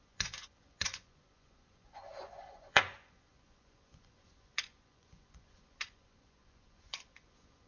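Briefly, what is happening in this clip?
Small metal parts and hand tools clicking and tapping as they are handled, with two short scraping passes.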